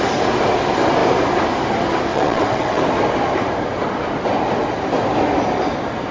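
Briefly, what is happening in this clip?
A 700 Series Shinkansen moving alongside the platform, giving a steady rushing running noise.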